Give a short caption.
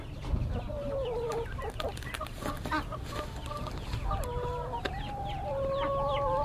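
Cordless drill backing screws out of a wooden concrete form.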